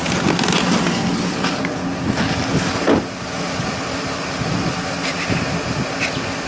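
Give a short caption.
Inside a car on a dirt road.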